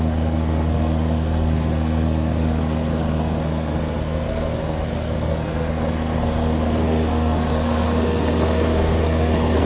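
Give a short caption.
Cessna 150's Continental O-200 four-cylinder engine and propeller running steadily, heard from inside the cabin as a loud, deep drone.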